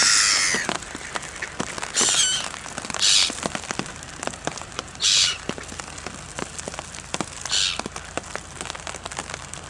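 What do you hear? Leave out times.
A flock of mallards quacking and calling at intervals, over a steady crackling patter.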